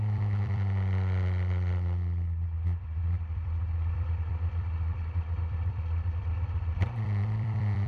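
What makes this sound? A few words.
kart engine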